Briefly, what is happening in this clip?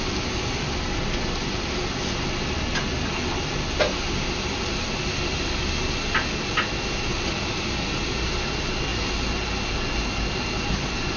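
Mochi rice cakes toasting in a nonstick pan.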